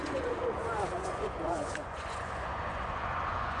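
A steady low rumble and hiss, with short, broken voice sounds from a man and a single faint click about two seconds in.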